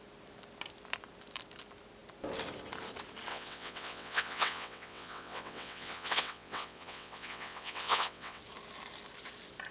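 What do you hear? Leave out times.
Crisp, flaky paratha crackling and crunching as it is handled, with scattered sharp clicks.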